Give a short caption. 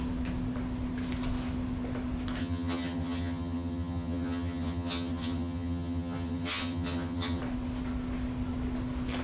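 Peregrine falcon tearing at quail meat: irregular small clicks and snaps as it pulls at the carcass.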